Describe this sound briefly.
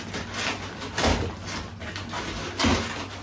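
Off-camera handling noise of groceries being fetched: scattered knocks and rustling, irregular.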